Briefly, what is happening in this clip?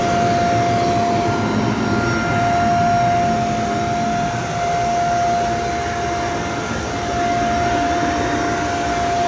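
Shark upright vacuum cleaner running steadily on carpet, a constant motor whine over the rush of suction air.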